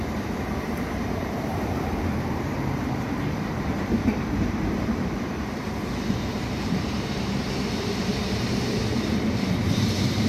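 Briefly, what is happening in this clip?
Old two-axle Carris tram approaching with a steady hum.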